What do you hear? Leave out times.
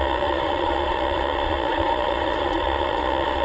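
Aircraft engine running at a steady cruise-descent setting, heard as an even, unchanging drone inside the cockpit.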